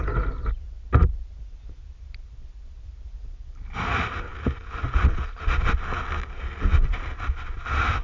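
Wind and handling rumble on the camera microphone. There is a sharp knock about a second in, and from about four seconds a rustling, scraping hiss with scattered clicks, like movement through dry sand and reed debris.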